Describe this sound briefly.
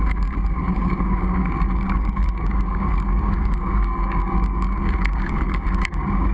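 Fatbike riding on a snow-covered road: steady rumbling noise of wind on the microphone and wide tyres rolling over snow, with scattered clicks and knocks from the bike.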